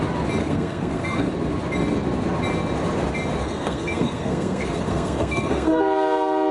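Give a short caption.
Alco diesel locomotives running slowly along the track with a steady engine rumble and wheel noise.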